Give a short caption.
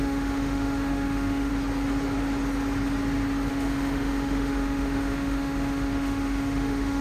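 Induction melting furnace running steadily while heating its metal charge: a constant hum at one pitch over steady noise.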